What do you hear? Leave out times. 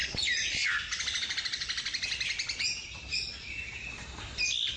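Jalak nias myna singing: a long, varied run of chattering phrases, whistles and fast rattling trills, broken by short pauses. It is a lure (pancingan) recording, played to get caged birds singing loudly.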